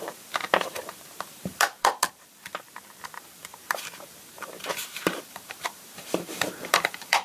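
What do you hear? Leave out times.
Small plastic LED driver case being handled and pried at its clip-together seam with a screwdriver: irregular plastic clicks, taps and scrapes, with a few sharper clicks.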